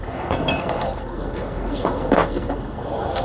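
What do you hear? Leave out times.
A metal spoon clinking against a bowl and the stew pot: a few sharp clinks.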